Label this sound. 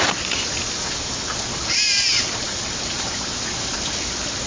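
rain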